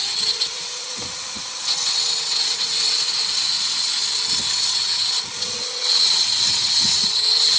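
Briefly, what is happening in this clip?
A power tool cutting or drilling into a concrete hollow-block wall for electrical wiring, running loud and steady with its motor pitch wavering under load.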